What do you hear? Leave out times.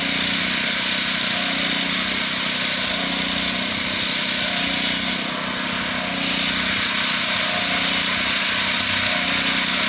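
Small petrol engine, most likely on the mixer, running steadily at a constant speed, with a slow, even pulse in its tone.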